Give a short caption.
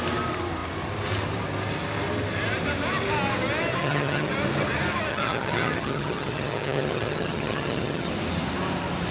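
Several stock demolition derby cars running at once, their engines revving up and down as they manoeuvre and collide in the arena, with crowd voices mixed in.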